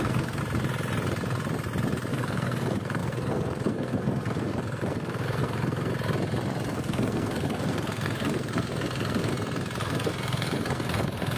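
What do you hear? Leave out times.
5.5 HP diesel power weeder running under load, its rotary tines churning soil.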